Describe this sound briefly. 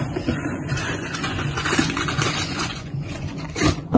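Gloved hand working minced kebab meat in a glass bowl: soft squelching and rustling.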